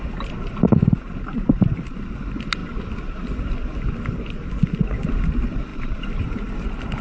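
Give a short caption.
Underwater ambience picked up by the camera.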